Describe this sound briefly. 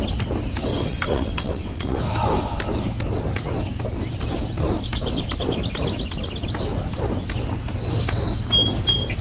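Early-morning field ambience.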